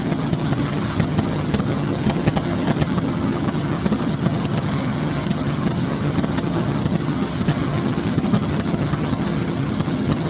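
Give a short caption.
Fireworks going off in rapid succession.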